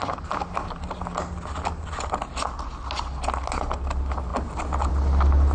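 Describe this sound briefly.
Irregular small clicks and scrapes of an Ikea Not lamp's metal flange and clear plastic threaded nut being unscrewed by hand.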